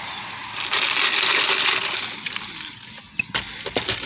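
Handling noise: a soft rustle for about a second, then several light clicks and knocks near the end.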